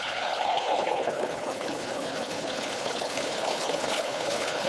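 Breaded lobster tail deep-frying in an electric deep fryer: the hot oil bubbles and sizzles loudly and steadily around the freshly lowered basket.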